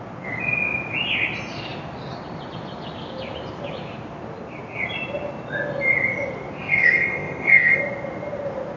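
A songbird singing in short chirping phrases, one brief burst about half a second in and a longer string of phrases from about four and a half seconds in, over a steady hum of distant city noise.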